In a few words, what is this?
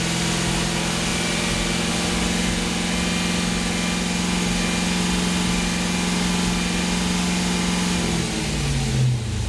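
car engine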